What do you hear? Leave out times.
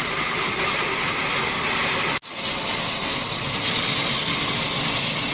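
Band saw running and cutting fresh, green log wood: a steady, high-pitched hiss of the blade in the timber over the machine's hum.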